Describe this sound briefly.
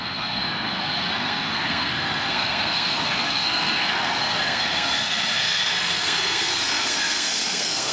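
Boeing 767 airliner's twin turbofan engines on final approach: a rushing jet noise with a steady high whine, growing louder as the plane nears.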